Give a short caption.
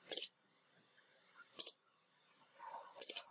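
Computer mouse clicking.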